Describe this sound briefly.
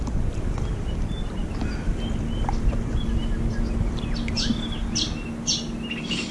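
Shallow water sloshing and splashing around a wading dog close to the microphone.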